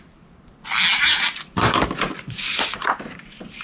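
Paper handling: cardstock rubbing and rustling in two short bursts, with a few light ticks in between, as a patterned paper mat is positioned and pressed down.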